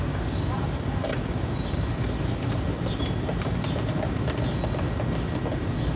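Scattered light clicks and taps of hand tools and fasteners on a Suzuki Hayabusa's front end, with a sharper knock about a second in and another near the end, over steady low background noise.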